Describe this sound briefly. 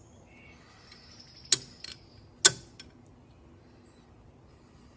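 A flint struck against the edge of an old Nicholson file.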